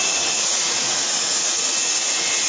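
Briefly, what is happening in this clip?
Delta table saw running and ripping thin sheet stock along the fence, the blade cutting steadily through the panel.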